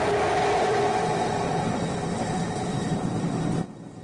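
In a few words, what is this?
rocket engine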